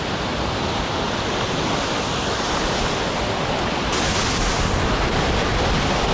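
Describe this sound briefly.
The steady rush of a waterfall heard from its plunge pool, mixed with water lapping and splashing right at the camera, which is held at the surface.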